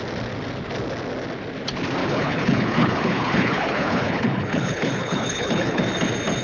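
A television set blaring a steady loud hiss with a low rumble underneath, which swells a little after one and a half seconds in.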